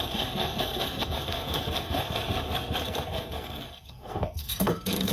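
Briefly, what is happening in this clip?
Jeweller's blowtorch running steadily with an even hiss, its flame heating a metal strip.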